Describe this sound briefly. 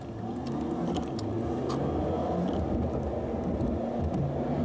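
Car driving through city streets.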